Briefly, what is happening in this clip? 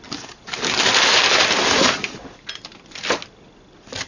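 A cardboard parcel being opened and unpacked by hand: the box and its packing crinkling and rustling.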